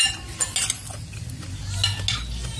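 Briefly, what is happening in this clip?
Metal spoon and fork stirring bakso noodles in a bowl of broth, clinking against the bowl in scattered sharp clicks.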